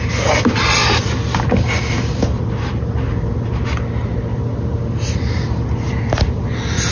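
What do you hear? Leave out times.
Clicks and light scraping from handling the Beoplay H95's aluminium carry case as its lid is unlatched and swung open.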